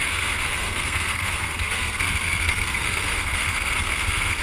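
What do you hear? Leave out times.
Street luge running fast downhill on asphalt.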